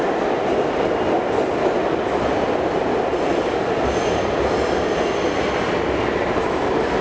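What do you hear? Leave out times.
Kawasaki R62 subway train pulling into an underground station, a steady loud rumble of steel wheels on rail.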